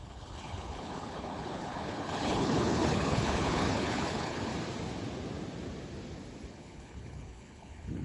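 Ocean surf breaking on a sandy beach: a wave crashes about two seconds in, the loudest point, and its wash fades away over the following few seconds.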